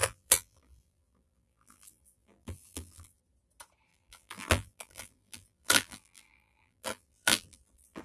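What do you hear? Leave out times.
Irregular sharp clicks, knocks and short scrapes of a hand tool cutting and prying at the glue that holds the cell pack inside a plastic e-bike battery case.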